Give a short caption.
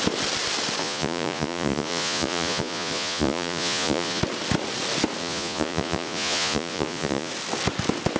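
Fireworks display.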